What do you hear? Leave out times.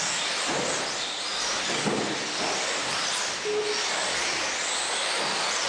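Radio-controlled race cars running laps on an indoor carpet track: high-pitched motor whine rising and falling as the cars accelerate and brake.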